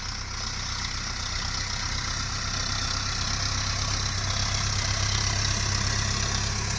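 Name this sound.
tractor engine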